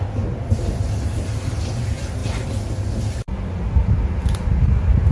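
Water running for about three seconds as a steady hiss, stopping suddenly. Then soft rustling and a couple of small snaps as little leaves are stripped from their stems into a plastic colander, over a low rumble.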